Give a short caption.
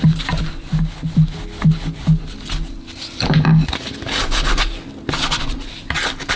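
A thin wooden dowel and plastic-gloved hands working bread dough on a wooden board: soft rubbing and scratching with a run of light taps.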